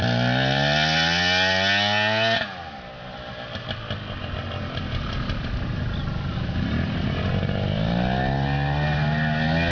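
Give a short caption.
Yamaha Chappy 80cc two-stroke moped engine revving and pulling away.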